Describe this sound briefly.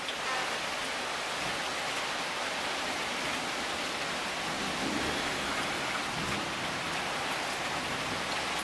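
Rain pouring down steadily during a thunderstorm.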